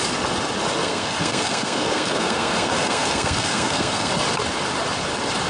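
Steady rush of creek water tumbling over a waterfall, heard through the bush, with a single sharp click about four and a half seconds in.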